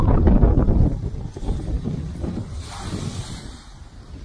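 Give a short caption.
Wind buffeting the microphone in uneven gusts.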